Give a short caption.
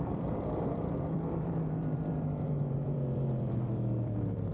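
Yamaha YZF-R1's inline-four engine through an aftermarket GP exhaust, heard while riding.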